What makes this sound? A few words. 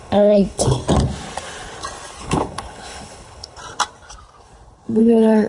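human voice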